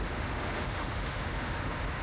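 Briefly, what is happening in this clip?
Wind rushing and buffeting the phone's microphone, over small waves lapping at the edge of a calm, shallow bay. The rush swells briefly a few times.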